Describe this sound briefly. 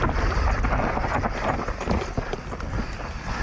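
Mountain bike descending a dirt trail: the tyres rolling on the loose ground and the bike rattling in quick clicks over the bumps, with wind buffeting the microphone.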